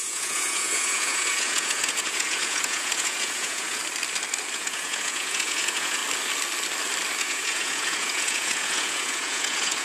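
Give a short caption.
Battery-powered TrackMaster Gordon toy engine running with a steady high motor whine while it and its long train of plastic coaches rattle over the plastic track.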